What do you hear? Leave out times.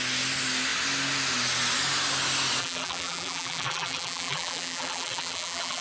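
Super stock pulling tractor's turbocharged diesel engine at full power, dragging the weight-transfer sled down the track.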